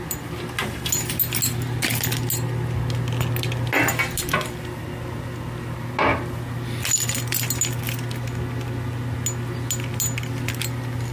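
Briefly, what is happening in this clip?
A few scattered clicks and knocks.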